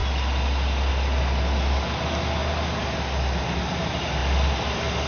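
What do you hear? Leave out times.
KiHa 41 diesel railcar, a rebuilt KiHa 47, idling while it stands at a station platform.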